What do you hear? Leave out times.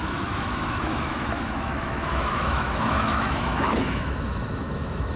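Eufy G30 robot vacuum running, a steady whir from its suction motor and brushes.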